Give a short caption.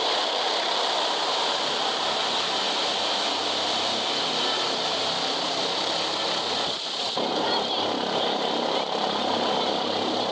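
Steady rush of rotor and turbine noise from a Sécurité Civile EC145 rescue helicopter hovering close overhead.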